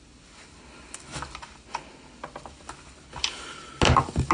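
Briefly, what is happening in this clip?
Light scattered clicks of saw chain links on a chainsaw bar as the chain tension is adjusted.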